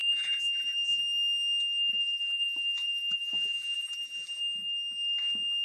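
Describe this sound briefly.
A fire engine cab's warning buzzer sounding one steady, unbroken high-pitched tone.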